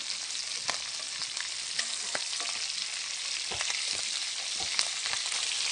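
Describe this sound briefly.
Chicken pieces sizzling in oil in a glazed earthenware dish over a wood fire, with a metal spoon clicking and scraping against the dish as the meat is basted.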